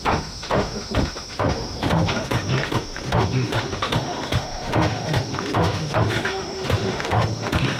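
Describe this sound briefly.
Long knife chopping a rolled bundle of leaves on a wooden chopping block.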